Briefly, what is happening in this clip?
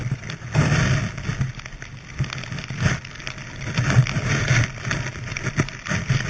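Skiing through deep powder snow.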